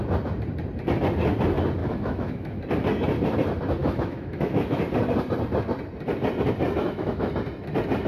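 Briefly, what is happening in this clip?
A Norfolk Southern freight train's covered hoppers and tank cars rolling past close by, steel wheels clacking over the rail joints in a steady rhythm.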